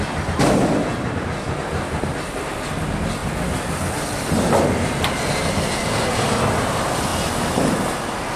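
Steady low rumble of rail and vehicle traffic, with two brief knocks: one just under half a second in and one about four and a half seconds in.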